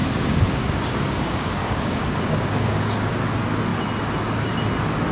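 Steady outdoor background noise with a low hum that swells and fades, and a few faint high chirps.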